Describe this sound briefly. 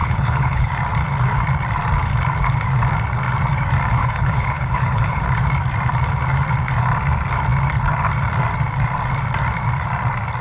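Steady wind rumble on the microphone and road and tyre noise from a moving road bicycle with a camera mounted on it, with occasional small clicks and rattles.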